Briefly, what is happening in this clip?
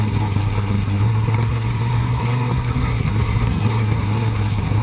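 Sprint car engine running hard at racing speed on a dirt track, heard loud from an on-board camera in the cockpit. A steady engine note that dips slightly and rises again as the car goes round the turns.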